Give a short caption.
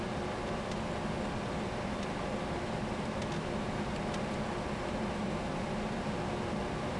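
Climate Master water-source heat pump unit running with a steady machine hum that holds a constant low tone.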